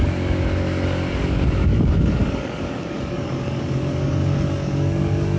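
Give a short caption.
A motorboat underway.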